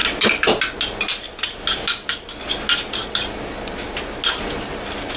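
A quick run of light clinks and taps of a small ceramic bowl knocking against a stainless steel mixing bowl as beaten egg is emptied into ground beef. The taps are thick at first, then thin out, with one more clink later on.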